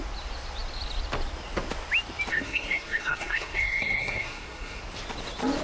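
Birds chirping: a run of short chirps sliding up and down about two seconds in, then one held warbling note, over faint light taps.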